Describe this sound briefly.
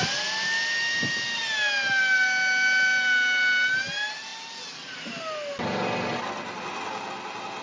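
A high-speed handheld power tool cutting into wood.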